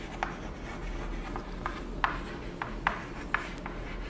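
Chalk writing on a blackboard: a run of short scratches and taps as letters and numbers are written, sparse at first and then quicker and louder over the second half.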